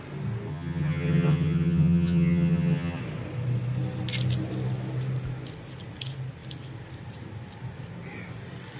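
Light metallic clicks and clinks of a tractor diesel injector's nozzle and body being handled and fitted together by hand, with one sharper click about four seconds in. Under them a low engine hum swells over the first few seconds and fades away.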